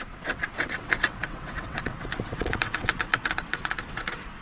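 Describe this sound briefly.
A knife sawing back and forth through a thick sandwich of bread and crispy fried chicken pieces on a plate.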